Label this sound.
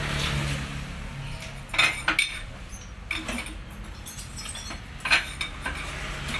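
hand tools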